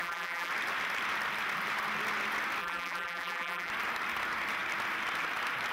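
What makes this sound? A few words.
applause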